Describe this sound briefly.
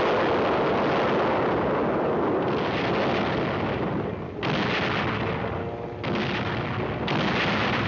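A battery of field artillery guns firing a barrage: loud blasts one after another.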